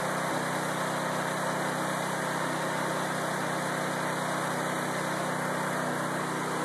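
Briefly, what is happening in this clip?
Single-cylinder lawnmower engine running steadily while driving an alternator as a homemade generator.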